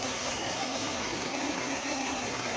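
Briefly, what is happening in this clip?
Steady drone of factory machinery running: an even hiss with a constant hum underneath.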